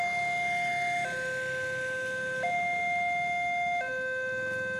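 Level-crossing warning alarm sounding its two-tone signal, stepping evenly between a higher and a lower note about every second and a half (high, low, high, low), as the boom barrier lowers. A motorbike engine rumbles underneath.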